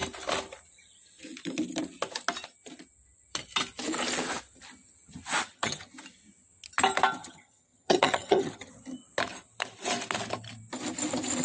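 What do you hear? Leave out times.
Hard lumps of carbon clattering and clinking as they are dropped and piled into a metal box, packing parts for heat treatment.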